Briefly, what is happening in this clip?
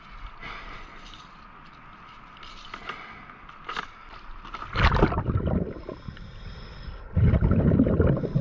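Scuba diver's exhaled bubbles from the regulator, heard underwater.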